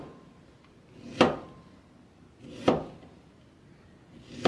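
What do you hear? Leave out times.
A kitchen knife slicing strawberries on a cutting board.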